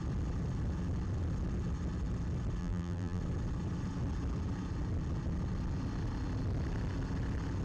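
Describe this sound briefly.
Heavy wind rumble on the microphone of a motorcycle-mounted camera while riding, with the motorcycle's engine running beneath it.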